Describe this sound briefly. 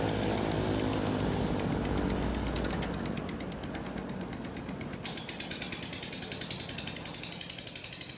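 Long-tail boat motor, a small unmuffled engine on a long propeller shaft, running with a rapid, even pulse as it pushes a loaded steel ferry.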